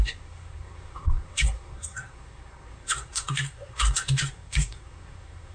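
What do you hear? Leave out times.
Computer keyboard typing: irregular clusters of quick keystroke clicks with short pauses between them, some keys landing with a dull low thud.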